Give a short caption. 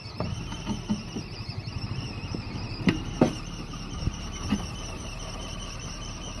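Off-road SUV's engine running low as it crawls down a steep, rutted mud track, with occasional sharp knocks and thuds from the wheels and suspension. A steady high insect drone runs underneath.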